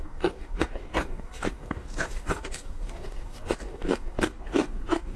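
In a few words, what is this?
ice chewing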